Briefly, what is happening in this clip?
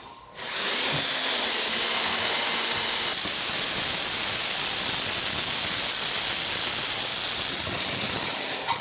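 Corded electric demolition hammer with a long scraper chisel chipping floor tile off a concrete slab, running loud in long bursts with a steady high whine over the hammering.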